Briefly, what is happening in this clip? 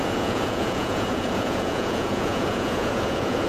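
Loud, steady din of a tugboat engine room with its diesel engines running, with a thin high whine held throughout.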